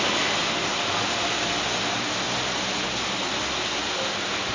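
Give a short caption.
Rain falling steadily, an even dense hiss.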